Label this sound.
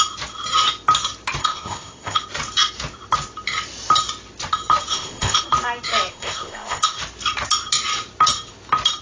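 mortar and pestle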